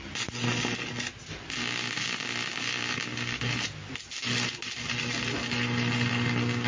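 Stick-welding arc fed by a homemade salt-water welding machine: a steady crackle and hiss over a low mains buzz as the electrode burns along a steel plate. The arc goes out briefly three times, near the start, about a second in and about four seconds in, and each time catches again at once.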